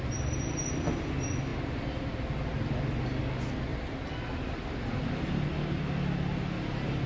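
Street traffic noise: a steady rumble of vehicles on the road, with a low engine hum that grows louder in the last couple of seconds.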